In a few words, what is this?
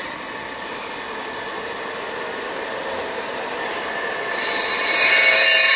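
circular saw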